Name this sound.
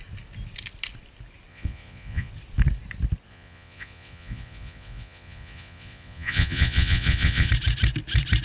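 airsoft gun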